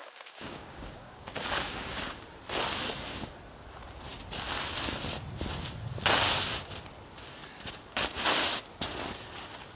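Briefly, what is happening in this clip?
Footsteps crunching through snow, mixed with dry dead spruce twigs cracking and rustling as they are broken off and carried.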